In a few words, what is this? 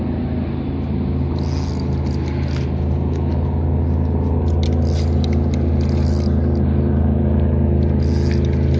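outboard motor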